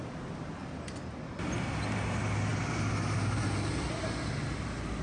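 Street traffic noise: a motor vehicle running and passing close by, with a low engine hum that is loudest near the middle. The noise steps up abruptly about a second in.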